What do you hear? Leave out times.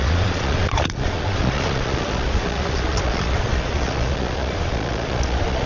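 Steady noise of a flowing river.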